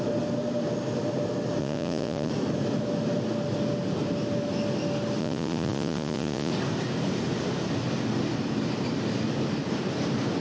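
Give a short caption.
An electric multiple-unit train passing close.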